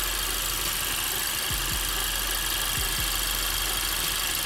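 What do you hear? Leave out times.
Honda Civic Type R FK8's turbocharged 2.0-litre four-cylinder engine idling steadily while it heat-cycles to push air out of the freshly refilled cooling system through the coolant funnel.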